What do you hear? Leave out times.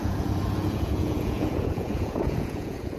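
Excavator's diesel engine running steadily, mixed with wind noise on the microphone.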